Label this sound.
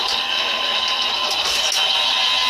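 die-cutting machine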